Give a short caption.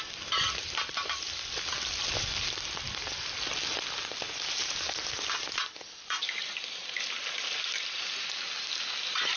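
Diced lamb sizzling and frying in hot oil in a saj pan over a campfire.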